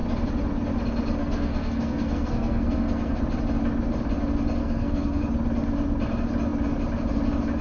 2 electric trains waiting on the platform while their enginges running. (jaak sova)
Tallinn, Estonia, 20 April 2011, 13:41